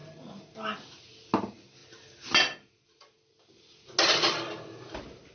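Glass casserole dish clattering against a gas oven's wire rack as it is pulled out and set down on the counter, in several separate clanks. Near the end comes the rattle of the rack and a low thump as the oven door is shut.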